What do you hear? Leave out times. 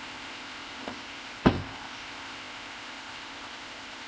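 Kia Soul idling steadily.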